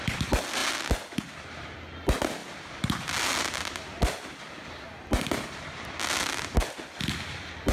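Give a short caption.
Aerial fireworks bursting: a long run of sharp bangs, some coming in quick clusters, with stretches of crackling hiss from the bursting stars in between.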